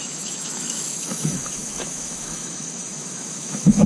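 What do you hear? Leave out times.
Steady high-pitched drone of insects calling in the grass.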